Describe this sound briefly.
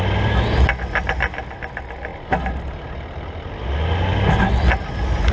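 Four-wheel-drive engine revving hard in two surges, the pitch rising each time, with stones knocking and clattering on a rocky track.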